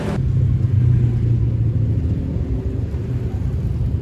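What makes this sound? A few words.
traffic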